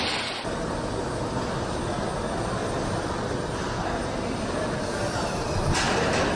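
Steady noise of a car factory floor, with a passenger car rolling past close by about six seconds in, its sound swelling briefly.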